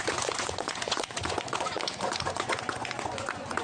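Audience clapping: many irregular sharp claps throughout, with crowd voices underneath.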